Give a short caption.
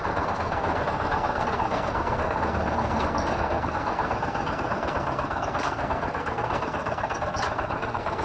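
Kubota single-cylinder diesel engine of a two-wheel hand tractor running under way, with a very rough sound.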